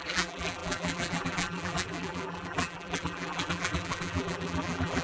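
John Deere B two-cylinder tractor engine started on its foot starter switch: a sharp click as the starter engages, then the engine fires right up within about half a second and runs on, uneven at first and steadier toward the end.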